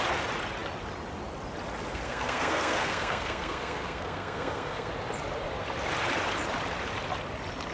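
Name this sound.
ocean waves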